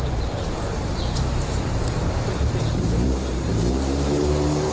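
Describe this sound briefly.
Motor vehicle engine running.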